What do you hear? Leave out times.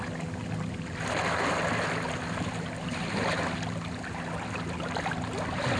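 Boat engine running with a steady low hum under water splashing and sloshing at the surface.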